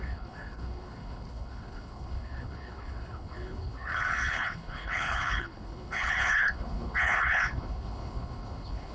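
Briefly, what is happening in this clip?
A crow cawing, faint, in separate calls.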